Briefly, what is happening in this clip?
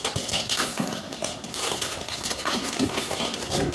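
Springer spaniel puppies scrambling on a wooden floor: many quick, irregular clicks and patters of their claws.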